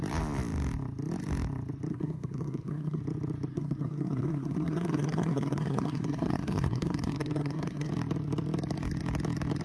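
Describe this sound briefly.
Bored-up 200cc Honda Supra four-stroke single running through an open racing exhaust, held at a fast idle and revved repeatedly in place during a tuning test.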